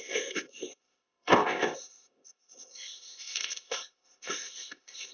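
White cardboard box inserts and tissue wrapping being handled and pulled apart: irregular rustling and crinkling, with one loud sharp crack of cardboard just under one and a half seconds in.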